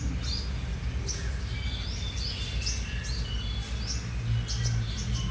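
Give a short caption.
Birds chirping in the background, many short high chirps.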